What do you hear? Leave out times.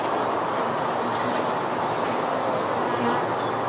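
Honeybees flying around a wooden hive, a steady buzzing hum.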